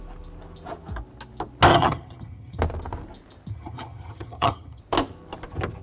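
Plastic retaining clips of a Volvo V70 liftgate's upper interior trim panel snapping loose as the panel is pulled down by hand: a series of sharp clicks and snaps, the loudest about one and a half seconds in, with smaller clicks between.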